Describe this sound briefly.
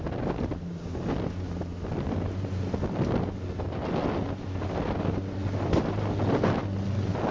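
Albatross speedboat's Coventry Climax engine with twin Weber carburettors running at speed, a steady drone under heavy wind on the microphone and the hull slapping and spraying through chop.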